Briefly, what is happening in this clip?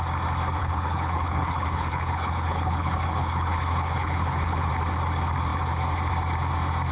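Oliver tractor engine running steadily. Its tone changes abruptly several times.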